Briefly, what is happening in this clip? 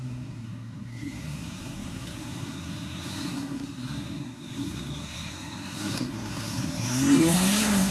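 Engine of a lifted off-road 4x4 on mud tyres working under load as it climbs a muddy slope.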